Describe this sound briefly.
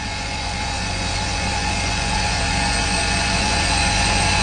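Tormach 770 CNC mill face-milling aluminium stock dry with a Superfly fly cutter: a steady whirring cut with a chopping edge, growing steadily louder.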